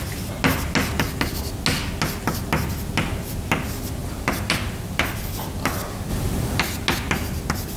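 Chalk writing on a blackboard: a run of sharp, irregular taps and short scrapes, a few a second, with a pause of about a second and a half before the last few strokes.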